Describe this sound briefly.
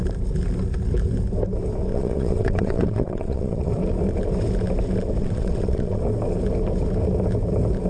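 Steady, loud rumble of a cyclocross bike in motion: wind on the microphone mixed with tyre and frame noise over rough ground.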